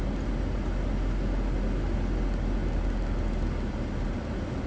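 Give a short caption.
Car interior road noise as picked up by a dashboard camera: a steady low rumble of engine and tyres.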